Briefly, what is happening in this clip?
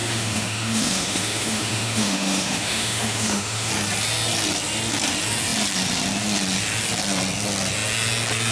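Cordless electric string trimmer running, its motor whining steadily with the pitch sagging briefly now and then under load, and the nylon line hissing and ticking as it cuts through grass.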